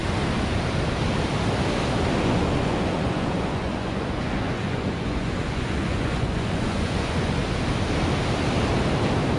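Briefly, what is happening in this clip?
Steady rush of surf from the artificial wave pool's machine-made waves breaking and running, with some wind noise on the microphone.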